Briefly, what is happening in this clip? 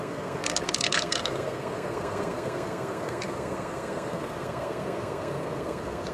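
Wet squishing of clam flesh and light clicks of pearl beads as fingers pick them out of a giant clam, over a steady rush of flowing water.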